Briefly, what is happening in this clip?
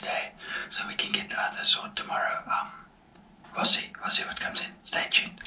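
A man whispering, speaking steadily with short pauses.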